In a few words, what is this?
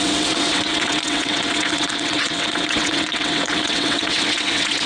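frying food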